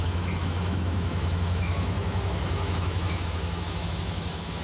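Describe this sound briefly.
Norfolk Southern diesel locomotives passing close with engines running.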